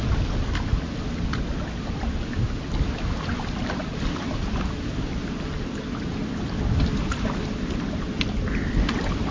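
Wind buffeting the microphone as a steady low rumble, with a few faint scattered clicks.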